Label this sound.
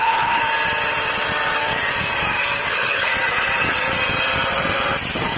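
angle grinder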